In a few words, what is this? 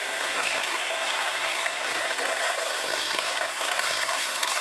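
power drill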